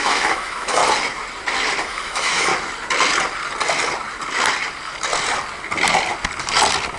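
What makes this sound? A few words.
toy race car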